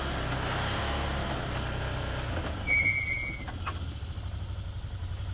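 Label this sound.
UTV engine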